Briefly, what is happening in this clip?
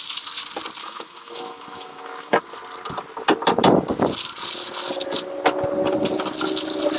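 Staple gun firing sharp clacks in quick runs, several times over, as weather shield paper is stapled around a window opening, with the paper rustling in between.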